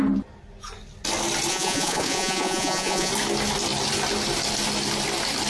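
A short knock at the start, then about a second later a tap turned on, water running steadily and hard into a bucket.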